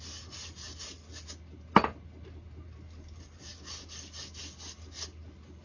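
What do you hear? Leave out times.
Copper pipe ends scrubbed clean by hand with a small bristled cleaning brush, as prep before soldering.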